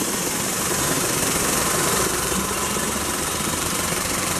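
A car engine idling, a steady low hum that holds even throughout.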